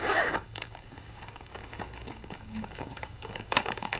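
A zipper on a small makeup pouch drawn once, briefly, at the start, followed by quiet handling with a few faint clicks.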